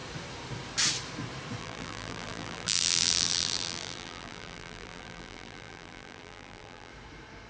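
SEPTA Silverliner IV electric multiple-unit train rumbling along the rails as it pulls away, fading slowly near the end. A short sharp hiss sounds about half a second in, and a louder hiss starts suddenly about two and a half seconds in and tapers off over a second or so.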